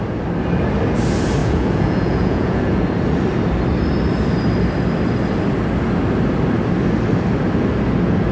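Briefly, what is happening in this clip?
NJ Transit Comet IV coaches rolling slowly past in an underground station, a steady heavy rumble with a faint, steady, high-pitched squeal of wheels on rail.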